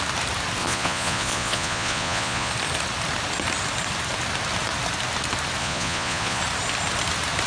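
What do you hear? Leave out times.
Steady rain falling on forest foliage, with scattered louder drips landing close by. Faint, short high chirps come through now and then.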